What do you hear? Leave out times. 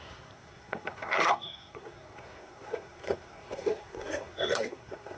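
Hand screwdriver turning a screw into a plastic tractor tail light lens.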